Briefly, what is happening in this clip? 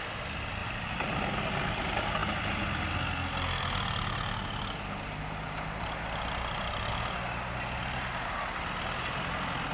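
Diesel farm tractor engine running steadily as the tractor drives up and pushes into a pile of dumped soil with its front blade.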